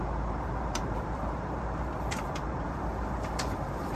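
Steady cabin noise of an airliner in flight: a deep, even rumble of engines and rushing air, with a few small clicks and knocks over it.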